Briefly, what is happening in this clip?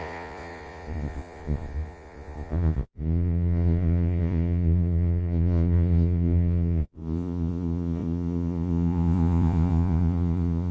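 Class 66 diesel locomotive running through at speed at the head of a freight train.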